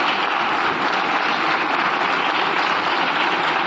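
Deputies in a parliamentary chamber applauding: many hands clapping together, steady and unbroken.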